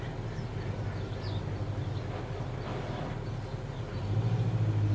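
Steady low background hum that gets louder for about a second and a half near the end, with faint short high chirps here and there.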